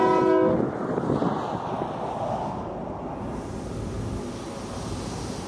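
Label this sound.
train horn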